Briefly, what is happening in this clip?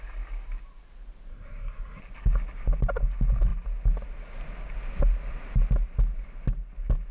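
Downhill mountain bike running fast over a rough dirt and gravel trail, recorded at the rider's helmet: a heavy low wind rumble on the microphone with tyre noise, broken by many sharp, irregular knocks and clatters as the bike hits bumps.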